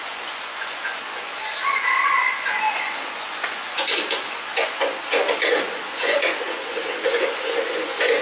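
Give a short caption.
Small birds chirping repeatedly over a faint steady high tone.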